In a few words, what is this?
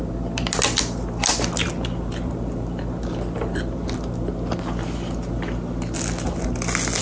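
chewing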